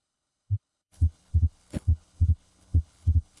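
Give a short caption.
Human heart sounds recorded through a stethoscope, played back as short low thumps in a lub-dub rhythm.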